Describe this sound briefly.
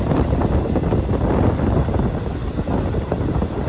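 Wind buffeting the phone's microphone: a loud, unsteady rushing that swells and dips.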